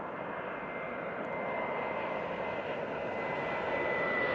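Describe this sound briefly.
Jet engines of an Airbus A321 airliner on final approach, growing steadily louder as it nears, with a high whine that slowly falls in pitch.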